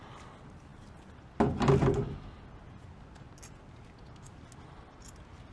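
Handling noise from small metal parts and hand tools: a short clatter about one and a half seconds in, then scattered light clicks and taps as loosened bolts are picked out by hand.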